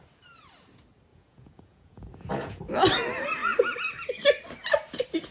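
A faint short falling-pitch vocal sound about half a second in, then from about two and a half seconds in loud, high-pitched laughter in quick pulses with a wavering pitch.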